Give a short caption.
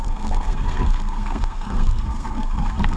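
Wind buffeting a moving hiker's camera microphone, a continuous low rumble with a few scattered knocks and scuffs from walking on the trail.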